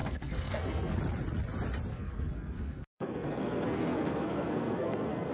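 Phone recordings of a massive port explosion: loud rumbling noise with a sharp jolt just after the start as the camera is thrown about, then, after an abrupt cut about two and a half seconds in, a steady roaring rumble with wind noise on the microphone.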